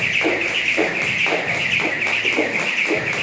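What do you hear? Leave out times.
Jump rope spinning through double unders: the rope whirs and slaps the floor in a fast, even rhythm that does not let up.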